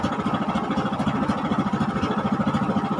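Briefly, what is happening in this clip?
An engine running steadily at a constant speed, its hum unchanging throughout.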